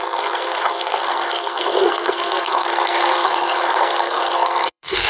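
Water gushing steadily from a newly installed borewell pump's discharge pipe. The sound drops out for a moment near the end, then resumes.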